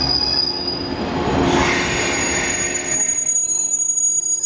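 JR West 117 series train (WEST EXPRESS Ginga) slowly pulling into a station platform under braking, with a high-pitched steady squeal from its wheels and brakes. The running rumble fades out about three seconds in, leaving the squeal as the loudest sound.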